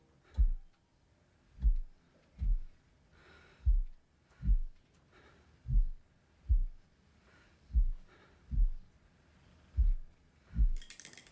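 Slow, heartbeat-like low double thumps, a pair about every two seconds, seven pairs in all, stopping about three-quarters of the way through. Near the end, faint scratching of a pen on paper.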